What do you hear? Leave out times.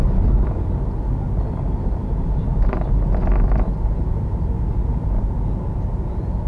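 Car driving slowly along a city street, heard from inside the cabin: a steady low rumble of engine and road noise.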